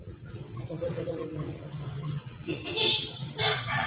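Crickets trilling steadily at a high pitch, with a rooster starting to crow about three seconds in, the loudest sound.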